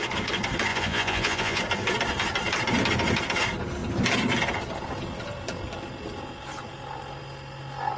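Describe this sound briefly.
Radio-controlled EZGO golf cart moving across grass, its remote steering mechanism turning the wheel.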